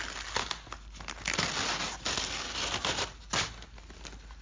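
Peel ply being pulled off a cured fiberglass-epoxy laminate: a crackling, ripping sound with several sharp snaps as the fabric lets go of the resin.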